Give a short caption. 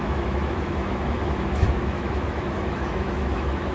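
Steady roar of a Boeing 757 airliner cabin in cruise: engine and airflow noise with a low, even hum.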